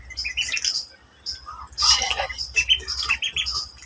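Ducklings peeping: runs of short, high chirps repeated in quick succession.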